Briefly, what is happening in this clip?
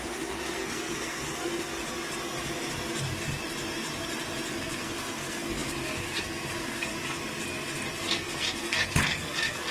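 Kenwood Chef stand mixer running its mincer attachment with a steady electric whir and hum while onion is fed through to push the leftover meat out of the mincer.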